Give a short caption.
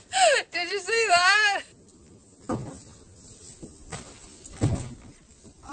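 Footsteps and scuffing on dry ground while an extension cord is handled.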